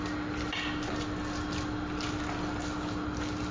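A spatula mixing spiced chicken mince in a glass bowl: faint stirring and squishing, with one sharp tap against the glass about three-quarters of a second in, over a faint steady hum.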